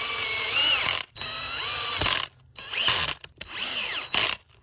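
Cordless drill-driver driving the bonnet screws back into a sprinkler valve after a diaphragm replacement: about four short runs of motor whine, each rising in pitch, with a sharp click partway through.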